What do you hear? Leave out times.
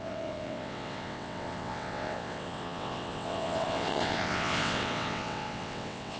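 A small vehicle engine running as it passes.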